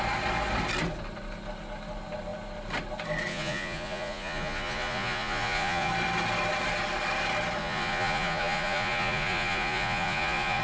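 Metal machine humming steadily, several steady tones over a low drone. A sharp click about half a second in leaves it quieter, and a second, fainter click follows a couple of seconds later. The hum then gradually builds back up.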